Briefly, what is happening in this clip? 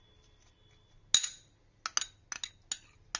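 Metal spoon clinking against a ceramic bowl as oil and herbs are scraped out of it.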